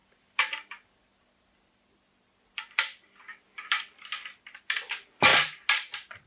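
A series of sharp clicks and knocks spread over several seconds, the loudest about five and a half seconds in: steel golf iron heads being handled and knocking against one another.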